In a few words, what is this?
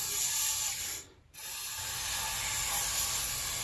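spray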